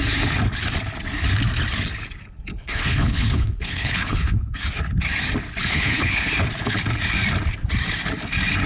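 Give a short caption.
Radio-controlled car driving in stretches: its motor and wheels run, stop briefly and start again several times.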